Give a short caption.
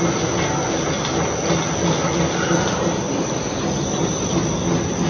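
Two-colour flexographic printing press running steadily as the printed paper web winds onto the rewind roll: a constant mechanical hum with a thin, steady high tone above it.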